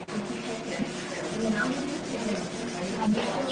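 A tissue rubbed over shaded drawing paper in quick repeated strokes, a steady dry scrubbing, blending and smoothing the shading into an even tone.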